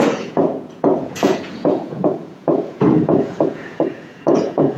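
Stylus tapping and knocking against the glass of an interactive display while writing: a string of irregular short taps, about three a second.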